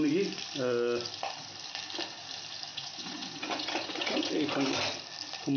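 Sliced onions frying in hot oil in a clay pot: a steady sizzling hiss.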